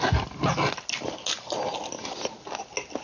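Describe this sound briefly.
Close-miked chewing and mouth sounds of a person eating braised pork belly (pork humba) with rice: a steady stream of short clicks and smacks as the meat is bitten and chewed.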